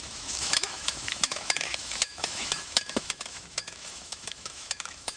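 Plastic prop sticks clacking together in a mock sword fight: an irregular run of sharp clacks, a few a second, over a steady rustling hiss.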